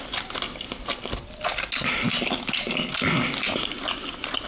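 A person chewing a mouthful of rice and grilled fish, with wet lip smacks and mouth clicks. The smacks are sparse at first and come thicker from about two seconds in.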